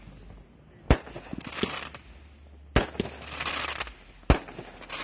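Aerial fireworks going off: three sharp bangs about a second and a half apart, each followed by about a second of crackling hiss.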